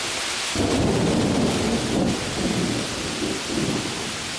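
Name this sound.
thunderstorm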